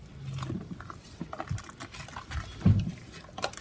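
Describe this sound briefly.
Gloved hands squeezing and crumbling lumps of wet Comet scouring powder in Pine-Sol, making a thick paste: irregular wet squishing and small crunching crackles.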